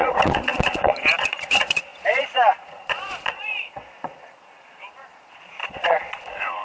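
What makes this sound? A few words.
mountain bike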